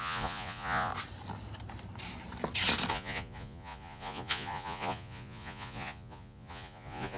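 Paper pages of a hardcover picture book rustling as hands handle and turn them, with several sharp paper clicks; the loudest rustle comes about two and a half seconds in.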